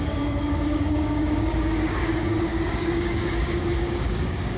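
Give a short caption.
RER electric multiple unit running past on the next track.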